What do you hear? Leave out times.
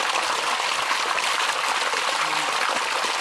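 Water gushing from a pipe outlet and rushing along a channel dug in soil: a steady, loud rush of flowing water.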